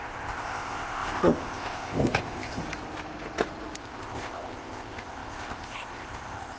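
Truck engine idling steadily, with a few short knocks in the first four seconds.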